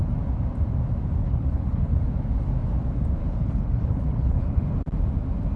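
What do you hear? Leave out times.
Inside a Shinkansen bullet-train car while it runs along the line: a steady low rumble of running noise.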